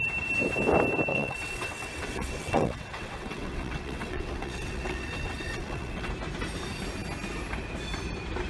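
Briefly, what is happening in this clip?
Coal train hopper cars rolling by, their wheels giving a steady high-pitched squeal over the rumble of steel wheels on the rail.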